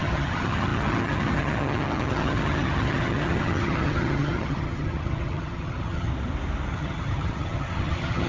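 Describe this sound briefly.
Kawasaki Zephyr 750's air-cooled inline-four idling steadily through a Moriwaki Monaka aftermarket exhaust. Passing traffic swells in and out a few times behind it.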